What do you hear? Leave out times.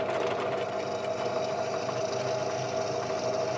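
Bench pillar drill running, its motor giving a steady hum as the bit is fed through a steel bracket to drill a locating hole.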